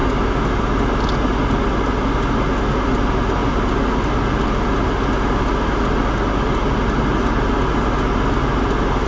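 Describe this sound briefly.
Steady hum of a car standing still with its engine idling, heard from inside the cabin, with a few faint, short high chirps.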